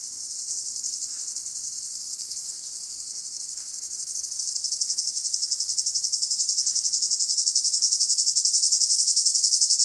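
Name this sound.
soundtrack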